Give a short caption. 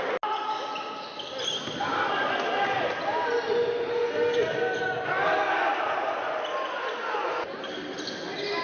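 A basketball being dribbled on a hardwood gym floor, each bounce a sharp knock that echoes in a large hall. Indistinct voices of players and spectators run underneath throughout.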